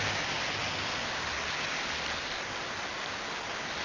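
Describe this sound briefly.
Steady rush of water from a fountain wall spilling into a shallow stone pool.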